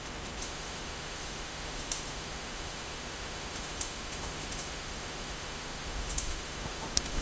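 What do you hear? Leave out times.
Scattered computer mouse clicks, a few single and a few in quick pairs, over a steady background hiss.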